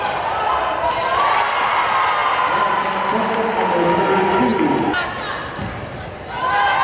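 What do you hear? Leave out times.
A basketball dribbled on a hardwood gym floor, bouncing in a steady series, with voices of players and spectators echoing in the large gym.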